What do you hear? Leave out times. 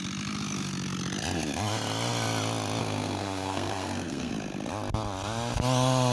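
Husqvarna 562 XP two-stroke chainsaw cutting through lake ice.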